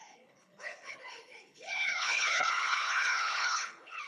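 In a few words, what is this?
children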